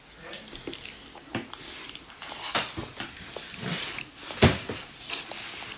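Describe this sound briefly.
A small child eating: a metal fork scraping and tapping on a plastic plate.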